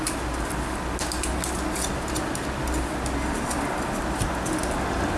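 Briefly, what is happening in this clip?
Small metal parts of a knife-sharpening guide being handled and fitted by hand: a metal rod, clamps and a screw give sparse light clicks and scrapes.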